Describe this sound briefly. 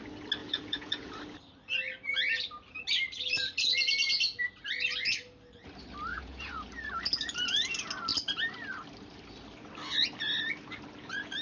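Male whiteface cockatiel singing.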